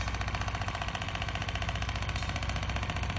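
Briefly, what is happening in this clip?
A motor running steadily nearby: a low, even hum with a fast, regular rattle.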